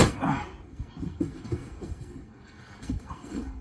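Cardboard lid of a large boxed RC truck being slid off: a sudden loud scrape at the start, then softer cardboard rubbing and a few light taps.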